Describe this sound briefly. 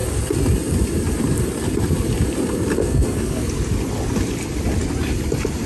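Strong wind buffeting the microphone, a steady low rumble, with a few light knocks and taps scattered through.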